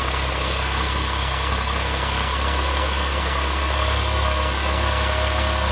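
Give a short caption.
Suzuki Jimny JB64's 660 cc turbocharged three-cylinder engine idling steadily through the stock muffler.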